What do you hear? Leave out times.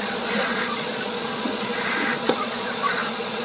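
Water running steadily from a sink tap into the basin, filling the sink.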